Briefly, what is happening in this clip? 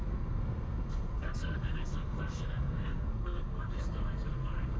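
Road noise inside a car at freeway speed on wet pavement: a steady low rumble of tyres and engine, with indistinct talk over it.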